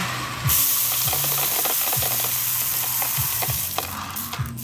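Dry grain pouring from a plastic basin onto a heap on a tarp: a steady hiss of falling kernels that starts about a second in and tails off near the end.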